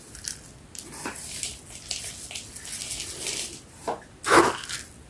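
Rolled oats being tipped from a plastic tub into a wire-mesh sieve a little at a time: faint, dry rustling and pattering in short spurts, with one louder rustle near the end.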